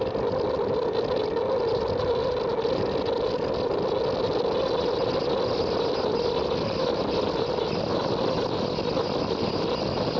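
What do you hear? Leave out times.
Ultrasonic quilting machine running, a loud steady mechanical drone with a strong hum.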